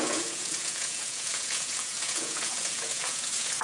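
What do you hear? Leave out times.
Shrimp fried rice sizzling in a nonstick wok, with a wooden spatula stirring and scraping the rice, egg and shrimp.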